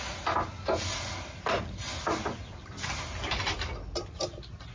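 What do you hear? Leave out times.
Hot steel axe head being scrubbed and rubbed in a stone water trough: long stretches of gritty scraping with water sloshing, broken by sharp clinks and knocks of metal on stone.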